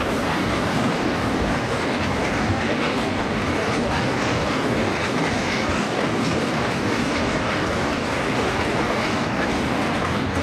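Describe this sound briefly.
Freight wagons of a steam-hauled train rolling past, their wheels clattering over the rail joints in a steady rumble.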